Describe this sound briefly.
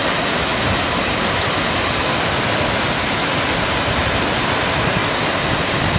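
Waterfall: water pouring down stepped rock ledges in a steady, even rush.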